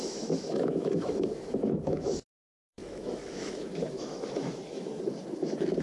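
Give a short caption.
Hard plastic scraping, rubbing and knocking as a battery charger is pushed and settled into place on a plastic battery box.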